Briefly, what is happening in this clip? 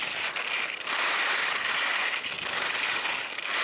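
Skis scraping and carving over snow on a downhill run, a continuous hiss that swells and drops with each turn and briefly dips between turns.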